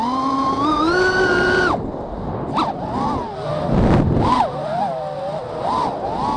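FPV racing quadcopter's brushless motors and propellers whining, heard from the onboard camera: the pitch climbs and holds high for about two seconds, drops abruptly, then rises and falls with the throttle and climbs again near the end. A short burst of rushing noise comes around four seconds in.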